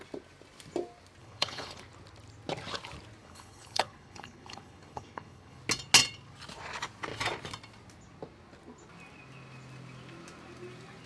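Metal pans and utensils clinking and knocking for several seconds, loudest about six seconds in. Then cooking oil poured from a bottle into a metal wok in a steady stream.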